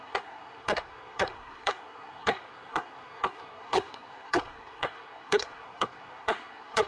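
Hatchet chopping at the lower end of a wooden pole held upright against the ground: about fifteen even blows, roughly two a second.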